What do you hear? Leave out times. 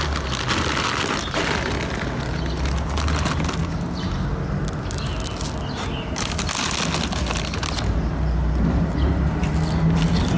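Plastic crinkling and rustling of a bag of dry cat food being handled and the kibble poured out.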